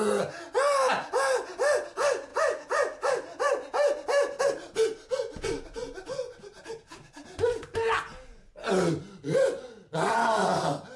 Male Screams
Own personal scream I did for my movie Rain Machine
It's magical to add secretly your own voice to an actor
agony, crazy, fall, falling, fear, pain, screak, scream, squeal, torment, yell